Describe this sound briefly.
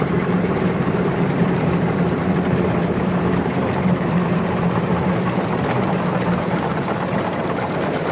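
Kubota rice combine harvester running steadily while it cuts and threshes rice in a wet paddy: a loud, unbroken engine drone.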